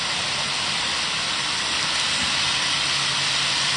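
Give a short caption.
HO scale model trains, NKP RS-11 diesels with a freight and a PA-1-hauled passenger train, running on floor track: a steady whir of metal wheels rolling on rail and the locomotive motors' low hum.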